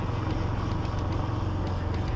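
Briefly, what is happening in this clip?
Motorcycle engine running steadily while riding at an even speed.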